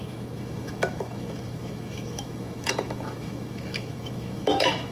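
Metal canning-jar lids clinking as they are separated from a stack and put into a small saucepan of water: a few light, separate clicks, then a louder double clink near the end.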